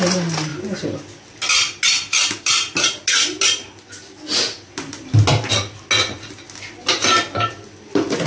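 Metal pots, bowls and utensils being handled in a stainless-steel sink, clattering and clinking in two bursts of quick sharp knocks, one about one and a half seconds in and another from about five and a half seconds in.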